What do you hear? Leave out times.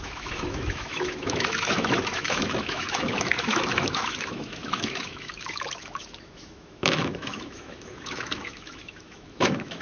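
Vegetables being washed by hand in a steel bowl of water: sloshing and splashing, with water running through a plastic colander.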